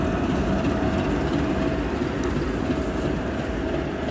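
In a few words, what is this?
diesel locomotive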